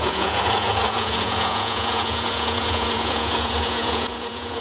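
Personal bullet-style blender switching on abruptly and running steadily, blending a wet plum-flesh and plum-sauce mixture. Its sound drops a little about four seconds in.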